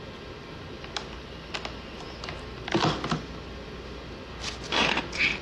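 Hard plastic clicks and clacks as a HiBREW capsule coffee machine's capsule adapter is handled and pulled out. Two light clicks come first, then a loud clack about two and a half seconds in, and a short rattling clatter about four and a half seconds in.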